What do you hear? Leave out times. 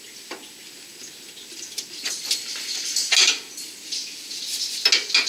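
A wrench working the brass nut on an oil burner's fuel line fitting as the line is tightened back up. It makes short runs of quick metallic clicks and clinks, on and off.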